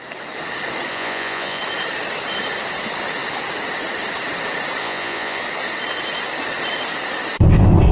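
Insects chirping in a steady chorus: a fast, even pulsing of about five a second over steady high trills. About seven and a half seconds in it cuts abruptly to much louder, low rumbling sound from inside a moving car.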